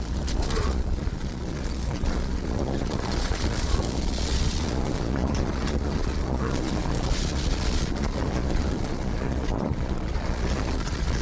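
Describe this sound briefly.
Steady wind rumble on the microphone over the tyre noise of an enduro mountain bike riding fast down a dirt trail strewn with dead leaves.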